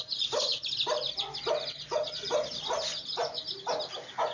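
Mother hen clucking steadily to her chicks, about two short clucks a second, over the continuous high peeping of the chicks.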